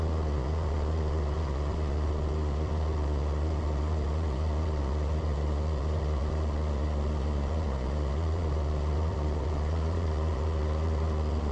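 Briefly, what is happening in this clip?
Cessna 172's piston engine and propeller running steadily at cruise power, a constant low drone.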